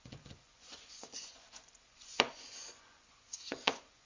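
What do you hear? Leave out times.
Hands handling an old, split wooden screwdriver handle: a run of scrapes, rubs and sharp clicks.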